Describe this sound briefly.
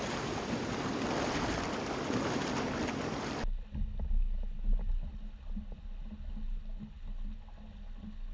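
Creek water rushing over rocks in a small rapid, close to the microphone, a full hiss that grows louder.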